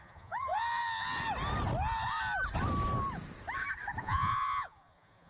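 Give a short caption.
Riders screaming over and over on a slingshot reverse-bungee ride.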